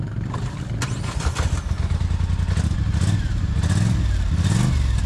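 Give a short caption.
ATV engine running.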